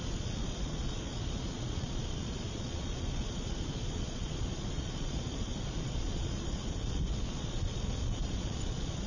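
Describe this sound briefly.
Steady chorus of field insects, a continuous high trilling that does not change, over a low, uneven rumble.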